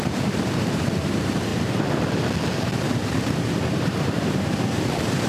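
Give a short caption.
Steady wind rush on the microphone of a motorcycle at road speed, with engine and road noise underneath.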